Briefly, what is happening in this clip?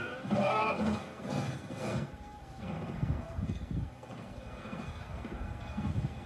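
Film soundtrack playing through a TV.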